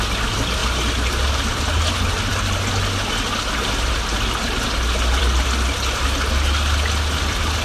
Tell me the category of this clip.
Soundscapes > Nature